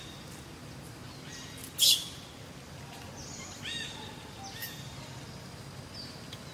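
A baby macaque giving short, high chirping squeaks a few times, each a quick note that dips slightly in pitch. A single brief, loud hiss-like burst comes about one and a half seconds in.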